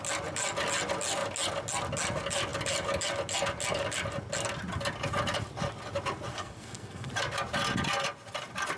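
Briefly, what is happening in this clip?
Hand socket ratchet on a long extension, turning a bolt under a car. It clicks in runs of rapid strokes.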